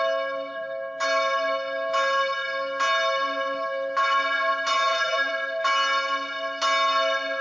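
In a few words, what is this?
church bell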